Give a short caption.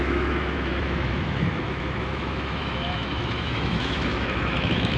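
Volvo EW130 wheeled excavator's diesel engine running under load as it digs and dumps bucketfuls of coal into a truck.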